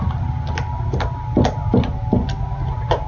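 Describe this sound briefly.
Borax slime being pressed and stretched by hand, giving irregular wet clicks and pops.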